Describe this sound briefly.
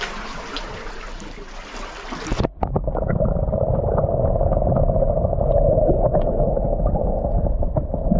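Seawater splashing and trickling around a wading spearfisher in the shallows.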